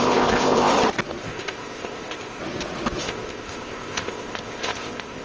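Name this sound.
frying pan sizzle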